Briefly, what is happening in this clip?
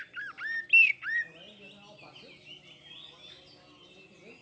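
Oriental magpie-robin of the black-bellied kacer poci form singing.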